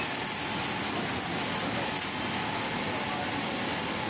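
Kansai multi-needle industrial sewing machine running steadily as it stitches a knit waistband, a continuous mechanical whir with no stops, over the din of other machines.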